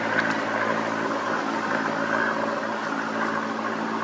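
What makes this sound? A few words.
motorboat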